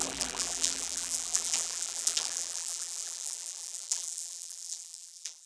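The last chord of an electric-guitar track rings out and dies away, with its low bass note stopping a little past halfway. A scattered, crackling patter of clicks, like rain or record crackle, runs over it, and everything fades out near the end.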